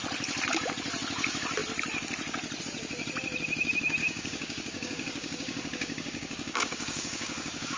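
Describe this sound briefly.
Shallow paddy water splashing and sloshing in several short bursts as a person wades and handles the traps, over a steady low motor-like hum.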